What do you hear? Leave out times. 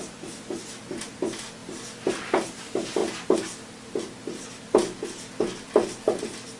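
Dry-erase marker squeaking and tapping on a whiteboard as an equation is written out.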